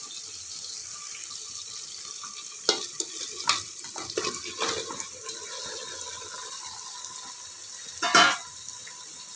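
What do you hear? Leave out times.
Raw mutton pieces going into hot oil and ginger-garlic paste in an aluminium pressure cooker: a steady sizzle with a few knocks.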